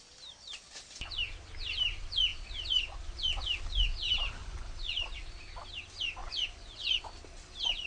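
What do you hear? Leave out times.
Short runs of clucking bird calls over a steady chatter of small birds chirping high and fast.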